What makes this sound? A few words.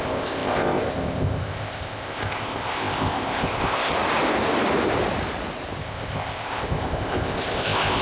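ocean waves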